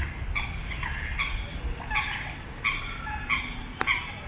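A run of short, repeated animal calls, several a second, over a steady low rumble. The sound cuts out abruptly near the end.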